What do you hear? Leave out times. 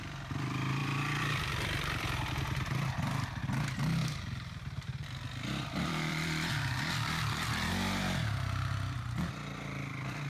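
Yamaha WR426 dirt bike's four-stroke single-cylinder engine being ridden, revving up and easing off again and again as the throttle is worked, its sound swelling and fading as the bike comes near and moves away.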